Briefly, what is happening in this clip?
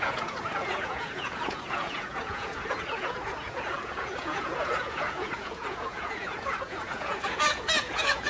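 A large flock of native village chickens clucking continuously while they are being fed.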